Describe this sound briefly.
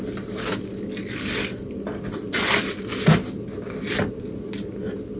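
Bubble wrap crinkling and rustling as wrapped items are pulled out of a cardboard box, faint.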